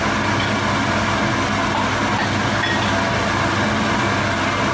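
A wooden spatula tapping and scraping on a glass bowl three times, about a second apart, as chopped cabbage is pushed out into a pan. Under it is a steady fan-like hum.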